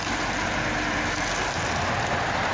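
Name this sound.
traffic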